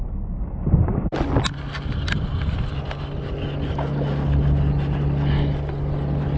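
A steady low motor-like drone with wind rumbling on the microphone. The sound changes abruptly just under one and a half seconds in, followed by a few sharp clicks.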